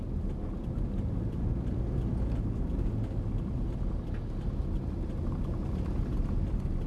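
Car driving, heard from inside the cabin: a steady low rumble of engine and road noise. A short rising tone sounds in the first half-second.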